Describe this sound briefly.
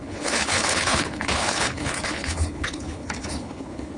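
French bulldog puppy scrambling about a wooden pen, its claws clicking and scratching on the boards and carpet, with several louder bursts of newspaper rustling as it steps onto the paper, over a steady low hum.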